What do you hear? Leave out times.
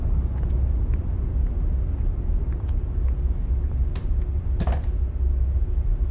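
Sharp computer mouse and keyboard clicks at irregular intervals over a steady low background rumble.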